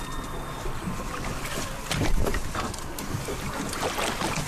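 Water sloshing against a boat hull and wind on the microphone, with one loud thump a little over two seconds in.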